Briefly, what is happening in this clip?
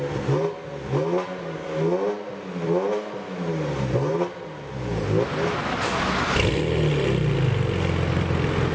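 BMW Z4 engine revved through an aftermarket performance exhaust.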